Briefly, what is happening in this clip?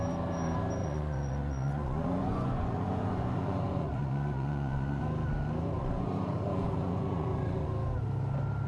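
Kubota R430 compact wheel loader's diesel engine, heard from inside the cab, running and changing pitch as the throttle rises and falls.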